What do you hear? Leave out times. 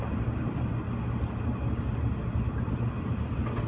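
Local electric train running along the line, heard from inside the carriage: a steady low rumble of wheels on rails, with scattered short knocks and clicks.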